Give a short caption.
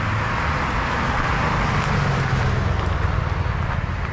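A car passing on the highway.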